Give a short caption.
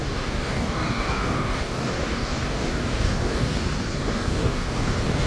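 Ocean surf washing against the rocks below, with wind buffeting the microphone.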